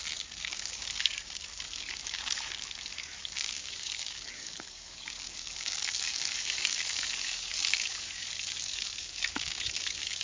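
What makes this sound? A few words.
water spray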